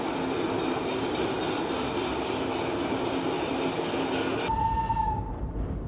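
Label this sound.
train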